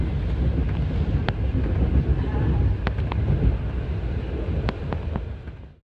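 Low rumble and wind noise of a moving train heard from on board, with a few sharp clicks about one and a half, three and five seconds in. The sound cuts off about six seconds in.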